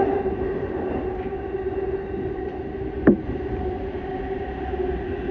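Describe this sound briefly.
JR East Chuo Line Rapid electric train running at steady speed, heard from the driver's cab: a low rumble of wheels on rail under a steady whine. A few sharp clicks come from the track along the way.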